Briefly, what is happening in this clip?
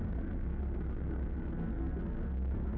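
Loud, steady wind rumble on a moving bicycle-mounted or body-worn camera's microphone while riding, heaviest in the low end and unbroken throughout.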